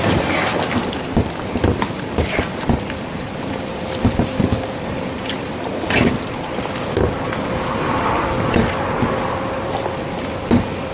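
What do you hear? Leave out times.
Stewed pork and vegetables being spooned from a frying pan into a terracotta dish: a serving spoon scraping and knocking against the pan and the dish in scattered sharp clicks, over the faint steady sizzle of the stew still simmering in the pan.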